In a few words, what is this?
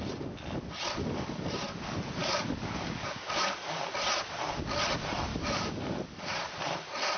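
hand saw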